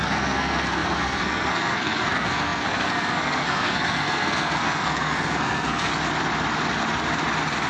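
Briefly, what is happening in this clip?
Steady running of construction machinery at a concrete pour: the engine of a self-loading concrete mixer and a walk-behind power trowel working the fresh slab.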